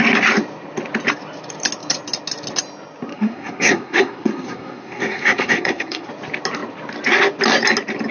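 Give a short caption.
Metal parts of a disassembled microwave-oven magnetron being handled on a workbench: a string of clicks, taps and light scrapes.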